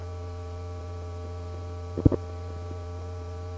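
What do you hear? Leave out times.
Steady electrical hum with faint hiss.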